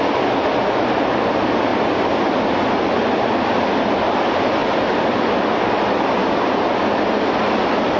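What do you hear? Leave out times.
RS-25 liquid-hydrogen/liquid-oxygen rocket engine firing on a test stand: a steady, unbroken rushing noise that holds the same level without a break.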